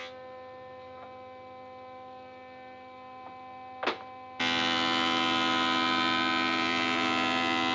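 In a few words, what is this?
thickness planer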